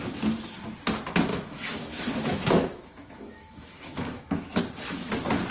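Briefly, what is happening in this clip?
Plastic snake tubs scraping and knocking as they are pulled off a stack and slid into the shelves of a Freedom Breeder FB1030 stainless steel reptile rack. The sounds come in irregular bursts, with a few sharp knocks.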